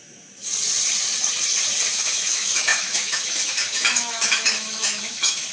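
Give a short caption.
Onions hitting hot cooking oil.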